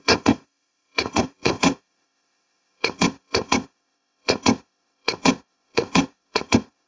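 Computer mouse button clicking: short sharp clicks, mostly in quick press-and-release pairs, coming in clusters with gaps of up to about a second between them.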